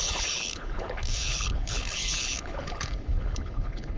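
Spinning fishing reel buzzing in three short bursts of under a second each, with a single click about three seconds in, while a hooked carp is fought toward the bank.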